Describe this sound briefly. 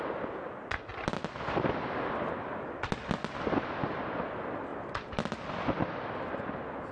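Fireworks display.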